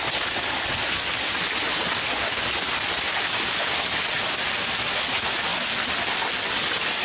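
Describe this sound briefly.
Hail and heavy rain pelting the ground, paving and plants in a thunderstorm: a dense, steady hiss with faint scattered ticks.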